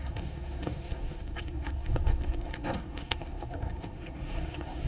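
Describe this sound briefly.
Wooden chopsticks clicking and scraping against a clear plastic salad bowl while picking up the last of a salad: a few short sharp ticks.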